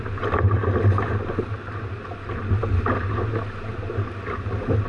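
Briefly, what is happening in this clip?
Sea water sloshing and splashing against a sea kayak's hull as the swell surges around it in a narrow rock channel.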